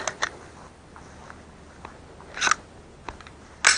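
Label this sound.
pistol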